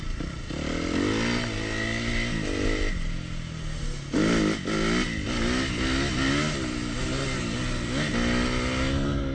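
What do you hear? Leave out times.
Suzuki RM-Z250's four-stroke single-cylinder engine revving up and down over and over under throttle.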